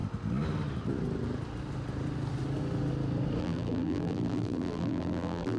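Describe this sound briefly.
Enduro dirt-bike engines revving hard under load on a steep climb.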